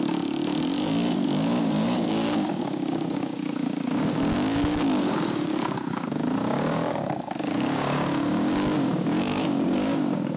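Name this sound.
ATV engine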